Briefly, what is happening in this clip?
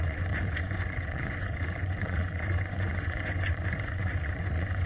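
Wind rushing over a bike-mounted GoPro's microphone as a bicycle coasts fast down a paved road, a steady loud rumble with a few faint ticks from road bumps.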